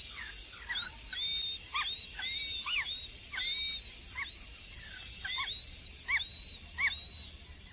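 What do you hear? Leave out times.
Songbird nestlings begging.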